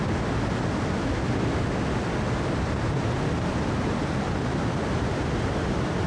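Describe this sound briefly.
Mountain river running over rocks: a steady rushing of water.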